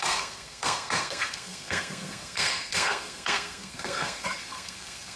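Spatula scraping and knocking against a skillet while stirring sizzling ground chuck and chorizo: about seven sharp strokes over the first three and a half seconds, then only a faint sizzle.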